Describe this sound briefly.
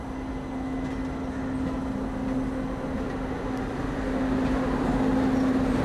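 Freight train of covered wagons and its electric locomotive rolling past at close range, wheels rumbling and clacking on the rails.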